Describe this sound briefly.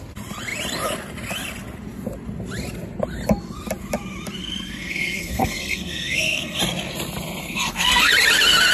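Arrma Big Rock RC monster truck driving on grass: its electric motor whines up and down in pitch in three bursts of throttle.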